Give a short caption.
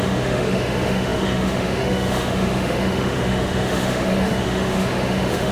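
Steady idle of a New Flyer C40LF city bus's CNG engine, heard inside the cabin while the bus stands at a stop, with an even low hum.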